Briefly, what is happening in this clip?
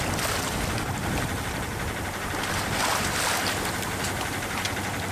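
Wind buffeting the microphone in gusts over choppy sea water splashing along the hull of a sailboat under way.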